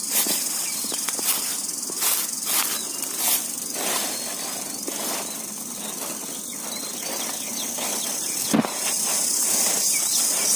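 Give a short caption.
Insects chirping in a pulsing high-pitched chorus.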